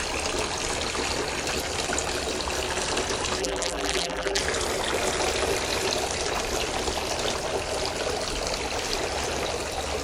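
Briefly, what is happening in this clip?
Garden fountain splashing in a steady, continuous rush of falling water.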